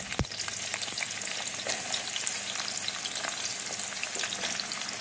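Sliced onions frying in hot ghee, a steady crackling sizzle from onion freshly added to the fat.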